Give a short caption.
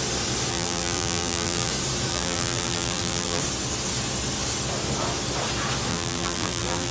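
Kärcher K3 Silent pressure washer spraying a water jet onto a Caterpillar excavator's boom.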